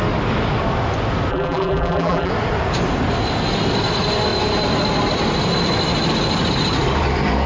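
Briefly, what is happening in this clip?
Light Pro pulling tractor's engine idling at the line.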